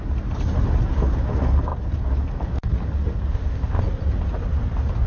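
Steady low rumble of a vehicle driving along an unpaved gravel forest road, engine and road noise together.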